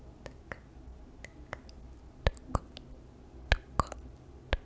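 Close-miked ASMR mouth sounds: irregular wet clicks and lip pops, about ten in five seconds, the loudest in the second half.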